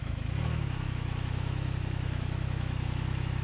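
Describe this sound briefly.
Triumph Trident 660 inline three-cylinder engine idling steadily.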